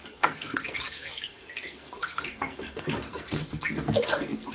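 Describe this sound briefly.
Call ducklings splashing and paddling in a shallow plastic tub of water: an irregular, continuous run of small splashes and water sloshing.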